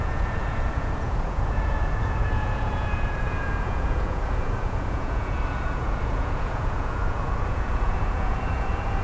Soundscapes > Urban
AMBTraf Overgrown oil harbour with highway traffic and birds, Karlskrona, Sweden
Recorded 08:53 28/08/25 It’s morning in this harbour area that used to have oil silos. Traffic from a nearby highway is heard, and one construction vehicle drives past in the beginning. In this fenced area are plenty of bushes where blue tits sit. Seagulls fly around, one young seagull wheezing at the end, there are even rabbits hopping around. Zoom H5 recorder, track length cut otherwise unedited.
Karlskrona, Traffic, Birds, Seagulls, Industrial, Urban, Harbour, Town, Ambience, Cars, Morning, Overgrown, Tit, Sweden, Oil, Blue, Highway, Field-Recording